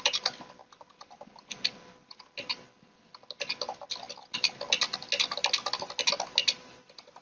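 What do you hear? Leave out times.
Computer keyboard being typed on: runs of quick key clicks in bursts, with short pauses between them.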